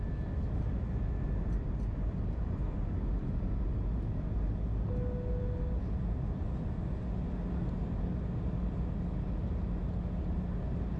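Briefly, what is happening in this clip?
Steady airliner cabin noise on the descent into landing: jet engines and rushing air as a continuous low rumble.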